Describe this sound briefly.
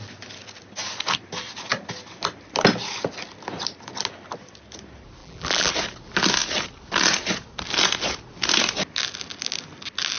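Slime being pulled, pressed and kneaded by hand: a long run of crisp crackles, pops and tearing sounds.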